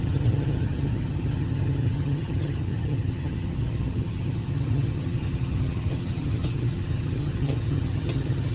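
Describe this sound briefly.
Passenger train pulling out, its coaches rolling past close by.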